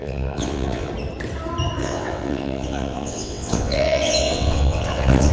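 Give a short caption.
Dodgeball practice in a gym: a ball repeatedly thudding on the wooden floor and being caught, with players calling out, all echoing around the hall.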